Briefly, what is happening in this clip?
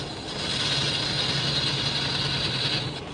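Long-handled turning tool cutting into a large wooden cylinder spinning on a lathe.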